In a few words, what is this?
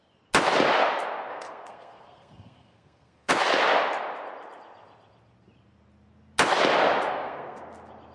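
rifle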